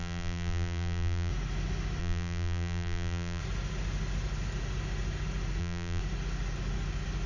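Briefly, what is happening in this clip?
Kubota M135GX cab blower fan running steadily, a rush of air over a low hum, switched on to test it after an evaporator core replacement.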